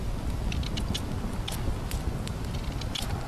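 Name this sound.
clicks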